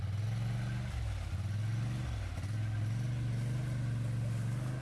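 Polaris Sportsman 850 ATV engine working under load as the quad wades through deep pond water, its pitch dropping and picking up again a few times with the throttle before holding steady and rising slightly near the end.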